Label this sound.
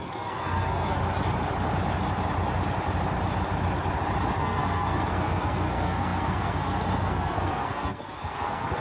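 bus engine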